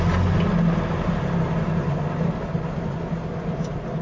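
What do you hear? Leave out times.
1927 Rolls-Royce 20HP's straight-six engine running steadily.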